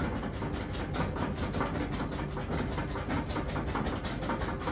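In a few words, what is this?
paintbrush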